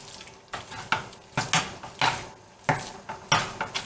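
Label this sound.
spatula and pan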